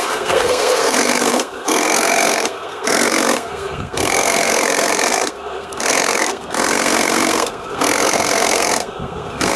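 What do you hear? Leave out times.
Radio-controlled toy tanks running, their small electric drive motors and cheap plastic-geared gearboxes whirring in repeated short start-stop bursts as the tracks move over gravel.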